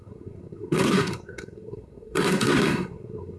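Peeled cassava pieces being set into the metal inner pot of a rice cooker: two short bursts of clatter and scraping, about a second and a half apart.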